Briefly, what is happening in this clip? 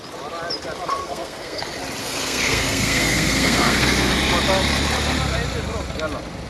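Street traffic noise, with a car passing close by.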